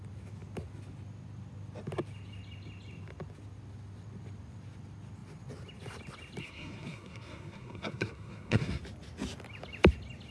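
Outdoor street ambience: a steady low hum with faint repeated bird chirps, broken by a few sharp knocks. The loudest knock comes about ten seconds in.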